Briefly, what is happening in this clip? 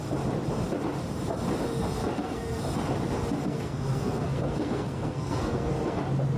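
Tobu Koizumi Line local electric train running along the line, heard from the front of the train: a steady rumble of wheels on rail with the clickety-clack of rail joints.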